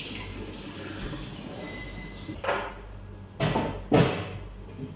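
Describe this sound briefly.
Water running briefly from a kitchen tap.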